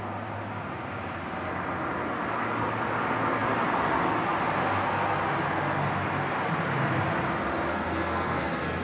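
A vehicle passing by: a rushing noise that grows to its loudest about three and a half seconds in, then slowly fades away.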